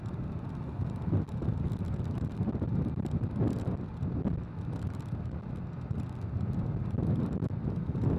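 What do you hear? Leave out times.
Wind buffeting the microphone of a moving motorbike, over the low rumble of the bike and road traffic.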